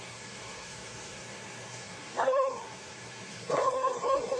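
Two whining animal cries, a short one about halfway through and a longer one of about a second near the end that falls slightly in pitch, over the steady hiss of aquarium water and pump.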